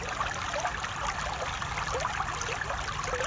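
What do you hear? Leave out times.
Water running and trickling over stones in a shallow stream, a busy splashing flow with many small ticks.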